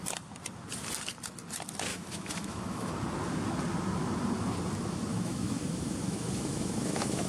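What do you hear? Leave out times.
A plastic water bottle crackling and clicking as a macaque handles it and twists at the cap.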